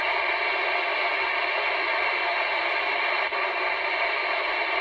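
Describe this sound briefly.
CB radio receiver on the 11-metre band hissing with steady static through its speaker, with no voice coming through; a weak calling station is too faint to copy.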